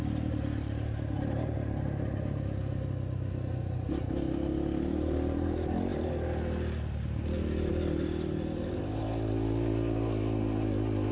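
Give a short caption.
Dirt bike engine running under way, its pitch rising and falling over and over as the rider works the throttle and gears.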